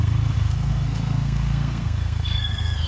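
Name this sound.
bird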